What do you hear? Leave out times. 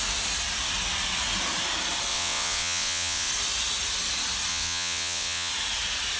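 Steam cleaner hissing steadily as its floor nozzle is pushed across a hard floor, with a low rumble underneath.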